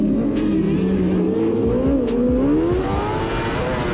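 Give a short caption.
Onboard sound of a kartcross racer's Suzuki 600 engine under racing load.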